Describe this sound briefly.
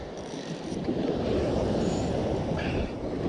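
Sea waves surging and breaking against a rocky shore, with wind buffeting the microphone.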